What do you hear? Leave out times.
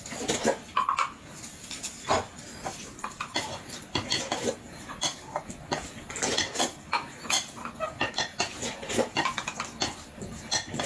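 Table eating sounds: a metal spoon clicking against a small glass cup and chopsticks tapping on plates, many small clinks throughout.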